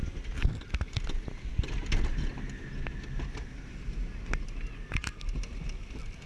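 Wooden roller coaster car running along the track: a continuous low rumble with frequent rattling clatters and knocks from the wheels and car, which the riders call old and rickety. A sharp knock comes about half a second in and another loud clatter about four and a half seconds in.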